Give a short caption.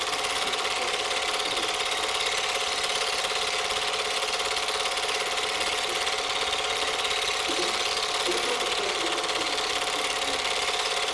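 Super 8 film projector running: a steady, rapid mechanical clatter with a constant hum, heard as projector noise on the film's soundtrack.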